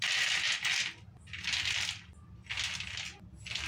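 Crispy fried corn kernels spooned from a steel spoon onto a ceramic plate, rattling down in four spoonfuls about a second apart, the first the loudest.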